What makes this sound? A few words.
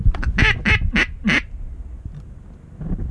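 duck, shotgun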